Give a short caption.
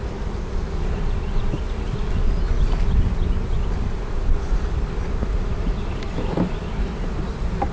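Honeybees buzzing steadily around an opened hive, with a few light knocks.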